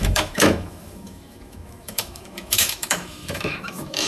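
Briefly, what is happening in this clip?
A few sharp clicks and knocks.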